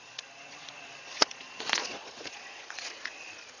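Scattered light clicks and rustling of handling noise as a dog moves right up against the camera, with one sharper click about one and a half seconds in.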